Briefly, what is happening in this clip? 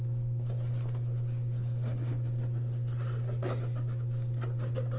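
A steady low hum, with faint rustling and scraping now and then as a cardboard gift box and its tissue paper are handled and opened.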